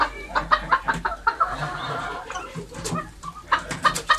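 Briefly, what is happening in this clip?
Clucking from a mixed flock of domestic chickens and golden pheasants, in several quick runs of short, sharp clucks.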